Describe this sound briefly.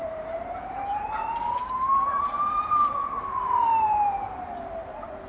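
A siren wailing.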